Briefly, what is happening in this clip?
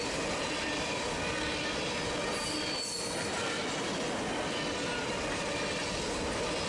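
Covered hopper cars of a BNSF grain train rolling past at close range: the steady noise of steel wheels on rail, with wheel squeal coming and going in short high whines.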